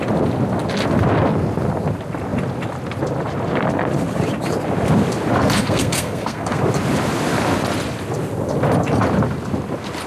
Sailing Ambience - Low Wind
Soundscape recording during a sailing trip. In this example, the wind was low so the sail was rarely full and instead flops lazily from side to side. This was the focus of this recording but of course a range of other sounds - waves, creaks, clanks - are heard also.
This was recorded using a Rode NT4 (in a Rycote WS4 blimp) into a Sony PCMD50 in 2007. I was lying on my back with my head against the mainmast and the microphone pointing up in the direction of the mainmast to try and capture the left-right movement of the sail's boom in the stereo image.
The boat's name is Rún na Mara which translates from Irish to 'Secret of the Sea'. The recording was made somewhere along the west coast of Scotland.
boat, rigging, sea